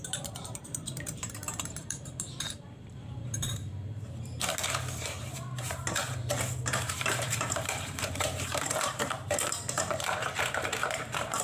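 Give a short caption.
Eggs being beaten into sugar and agar powder with a spatula in a stainless steel pot.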